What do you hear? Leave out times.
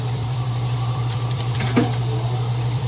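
A steady low hum over a faint even hiss.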